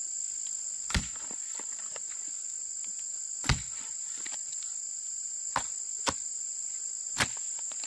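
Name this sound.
hand tool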